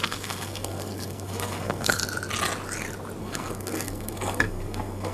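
Several people biting into and chewing crispy-battered fried chicken close to microphones: a dense run of crisp crackles and crunches as the fried coating breaks.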